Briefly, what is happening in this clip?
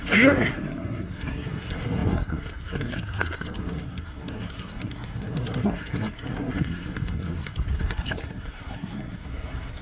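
Wind rushing over a bike-mounted camera microphone and tyres rolling on a dirt trail while riding a mountain bike, with small rattles and clicks from the bike over bumps. A brief voice sounds early on.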